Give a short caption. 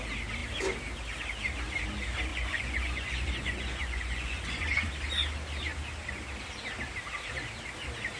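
A large flock of four-week-old broiler chickens calling continuously, a dense mass of short high peeps and chirps.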